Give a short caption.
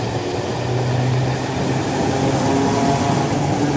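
Battery-powered toy bullet train running on plastic track.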